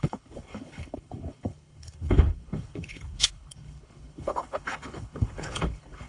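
Car engine idling as a steady low hum inside the car, under scattered clicks, rattles and jingles from a phone and small things being handled, with a louder knock about two and a half seconds in.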